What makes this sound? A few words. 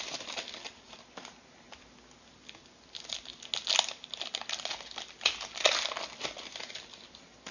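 card pack wrapper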